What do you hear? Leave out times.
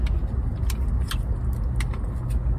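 Crunching of spicy Doritos tortilla chips being chewed.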